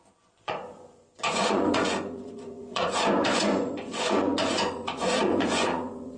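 A rocket stove's steel shaker grate is rocked back and forth by its handle, sifting ash down through the grate. It makes rough metal-on-metal rasping scrapes in about four quick bursts of two or three strokes each. The stove's steel body rings on under and after the strokes.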